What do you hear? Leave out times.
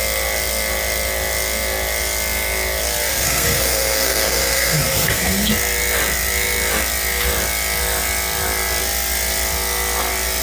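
Electric dog-grooming clippers running with a steady buzz.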